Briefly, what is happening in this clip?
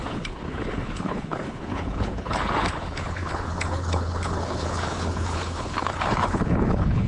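Wind rushing over the microphone and skis scraping and hissing over packed snow during a downhill run.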